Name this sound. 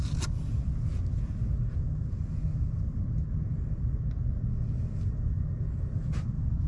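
kitten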